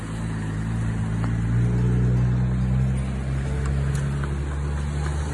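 A motor vehicle engine running close by: a low, steady hum that grows louder about one and a half seconds in, holds, and drops away at the end.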